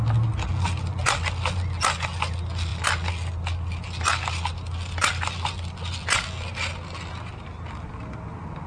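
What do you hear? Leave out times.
Crosman 760 Pumpmaster air rifle being worked between shots.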